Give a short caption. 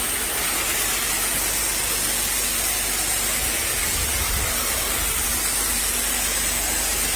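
Carpet-cleaning extraction wand spraying and vacuuming water from the carpet: a steady hiss with a wavering high whistle, and a few dull low thumps.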